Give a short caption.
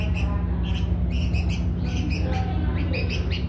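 Young red-vented bulbul giving short high chirps, repeated in quick runs, begging to be fed from the hand. A steady low hum runs underneath.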